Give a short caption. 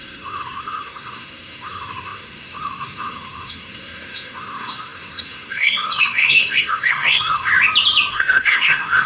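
Caged zebra doves (perkutut) cooing in short repeated notes all through, with three loud bursts of rapid chirping birdsong over them.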